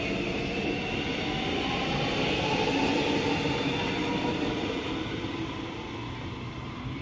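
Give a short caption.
Electric suburban train's traction motors whining, the pitch slowly rising as it pulls away and fades.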